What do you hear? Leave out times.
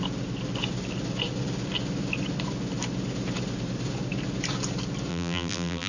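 A plastic fork scraping and clicking in an aluminium foil pan, with eating sounds, as scattered short clicks over a steady low hum.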